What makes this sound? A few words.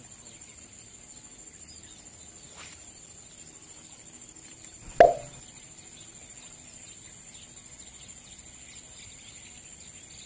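lure splash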